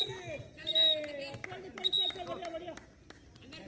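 Three loud, short shouts from players about a second apart, over other voices during a kho kho game.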